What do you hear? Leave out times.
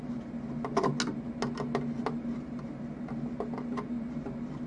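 Scattered clicks, scrapes and knocks of hand work on screws and the wooden base of a vintage radio-phonograph chassis, over a steady low hum.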